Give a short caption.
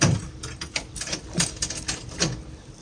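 A caught trout being handled and put on a stringer at the side of a boat.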